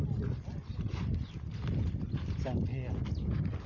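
Several people talking as they walk along in a group, over a steady low rumble.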